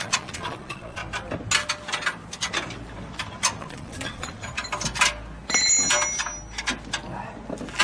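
Irregular metallic clicks and taps of hand tools working on a walking tractor while a reaper attachment is bolted on. A brief high-pitched squeal comes about five and a half seconds in.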